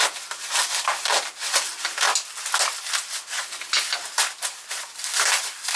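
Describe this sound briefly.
Bubble-wrap and plastic packaging being cut and pulled open, crinkling and rustling with irregular sharp crackles.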